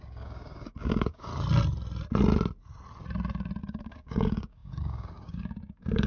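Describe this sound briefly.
A goose honking briefly.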